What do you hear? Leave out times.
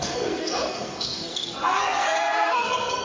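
Live sound of a basketball game on a hardwood gym floor: the ball bouncing on the boards amid players' and coaches' shouts, all echoing in a large hall.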